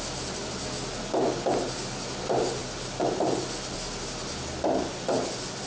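Stylus writing on a pen tablet: about seven faint, short scratchy strokes, mostly in pairs, with pauses between them, over quiet room tone.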